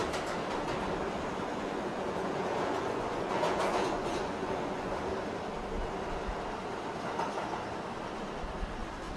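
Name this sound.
train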